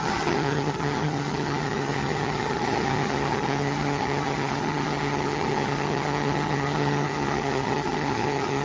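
Countertop blender motor running steadily at high speed, puréeing cooked butternut squash soup in its plastic jug.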